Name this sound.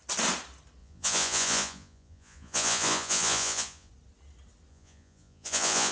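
balloon in fan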